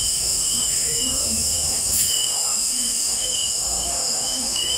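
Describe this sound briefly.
Low, steady chirring of insects.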